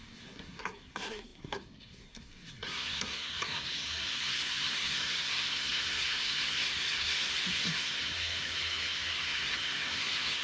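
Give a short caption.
Pork and vegetables stir-frying in sauce in a frying pan, stirred and tossed with a wooden spatula. A few light clicks come first.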